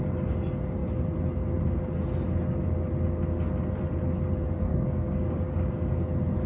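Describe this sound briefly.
Room heater running: a steady low hum with one constant mid-pitched tone.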